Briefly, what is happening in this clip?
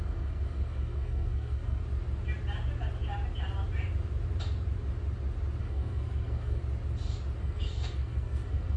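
Tugboat's diesel engines running with a steady low drone, heard inside the wheelhouse.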